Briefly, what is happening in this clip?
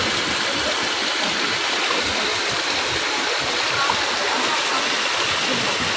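Muddy floodwater rushing across a road, a steady, even wash of flowing water.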